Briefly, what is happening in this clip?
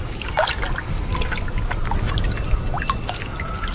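Water trickling and dripping around a canoe on a lake.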